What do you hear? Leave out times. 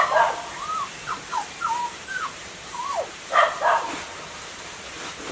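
A small dog whimpering and whining, with repeated short high cries and yips at irregular intervals.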